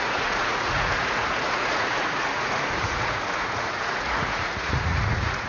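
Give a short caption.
Audience applauding.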